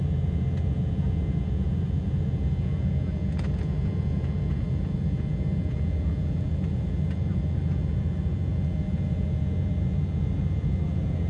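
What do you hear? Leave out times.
Jet airliner cabin noise in an Embraer 195, whose two turbofan engines run with a steady, loud low rumble together with the rush of air.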